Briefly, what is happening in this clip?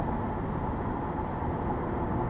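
A car driving on the highway: steady road and tyre noise, with a few short thumps.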